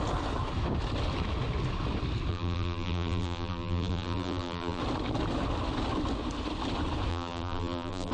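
Mountain bike ridden over rough off-road trail: a steady rumble with many small rattling clicks.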